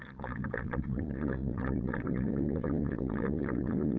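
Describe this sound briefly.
Water lapping and splashing against a kayak hull as it moves through the water, with many small sharp splashes.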